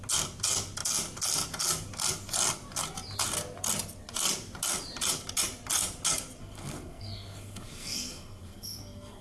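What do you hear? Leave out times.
A small flat metal tool scraping back and forth against the wooden frame of a bird cage: a couple of sharp clicks.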